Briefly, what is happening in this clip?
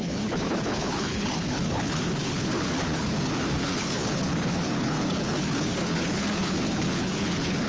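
A pack of motocross bikes racing by, many engines running loud together.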